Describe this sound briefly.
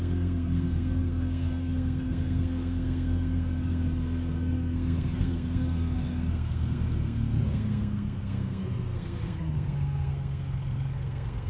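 Bus engine and drivetrain heard from inside the passenger saloon while driving.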